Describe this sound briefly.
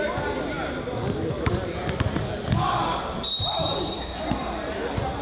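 Basketball bouncing on a hardwood gym floor and sneakers squeaking, over steady crowd chatter in a large gym.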